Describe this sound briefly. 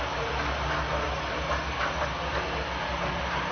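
Steady low rumble with scattered rattles and clicks as the pusher and pod run off down the steel test tube, slowly growing louder.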